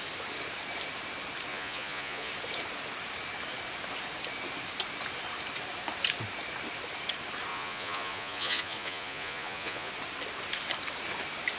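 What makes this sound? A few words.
eating utensils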